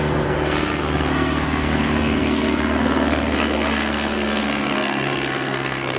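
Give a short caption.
de Havilland Tiger Moth biplane's Gipsy Major four-cylinder engine and propeller running steadily in flight.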